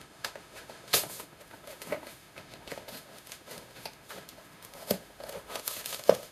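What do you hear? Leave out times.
Small cardboard blind box being torn open by hand, with scattered sharp rips and snaps.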